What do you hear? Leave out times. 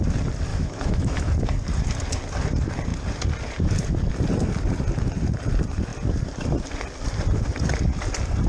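Mountain bike ridden fast over a rocky dirt and gravel trail: a continuous rough rumble of tyres and frame over stones, broken by frequent sharp rattles and knocks as the bike jolts over rocks, with wind buffeting the microphone.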